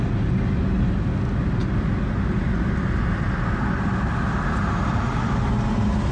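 Steady car engine and road noise heard from inside the cabin as the car moves off and turns.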